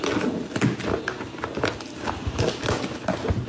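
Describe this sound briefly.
Clear plastic shrink-wrap on a trading-card box crinkling and tearing as hands strip it off, with irregular crackles and a few sharper clicks.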